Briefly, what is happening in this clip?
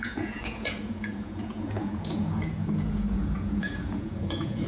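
Light clinks and scrapes of a spoon on a glass bowl as the last of a soft applesauce dessert is scraped out and eaten, as sharp separate ticks scattered throughout.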